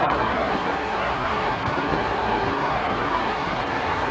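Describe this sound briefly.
Steady urban background noise, an even traffic-like hum.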